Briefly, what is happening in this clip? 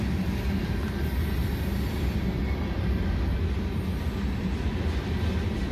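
Freight cars (tank cars and covered hoppers) rolling past close by, a steady rumble of steel wheels on rail.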